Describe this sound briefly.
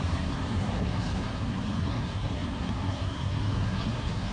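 Steady low rumble of motor vehicles on a street.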